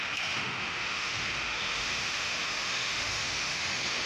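Steady, loud mechanical roar of background machinery, with sharp metallic clicks from the vacuum circuit breaker's steel frame and handle as it is handled, twice near the start and once near the end.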